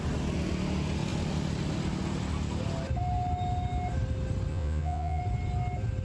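Road traffic and motorbike engines running, with a dense rumble. About two and a half seconds in this gives way to a railway level-crossing warning alarm: two steady tones alternating high and low, each held about a second, over the low rumble of idling engines.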